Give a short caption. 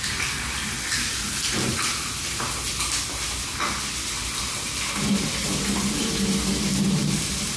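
Food sizzling in a pan on the stove.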